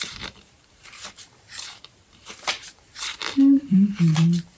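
Soft paper rustles and page turns as a small guidebook is leafed through, with a short murmur from a woman's voice about three and a half seconds in.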